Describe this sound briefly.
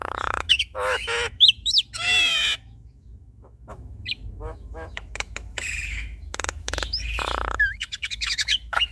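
A male and a female Javan myna calling back and forth in a duet: a quick run of harsh squawks, clicks and chatter mixed with whistled glides, with a few short pauses.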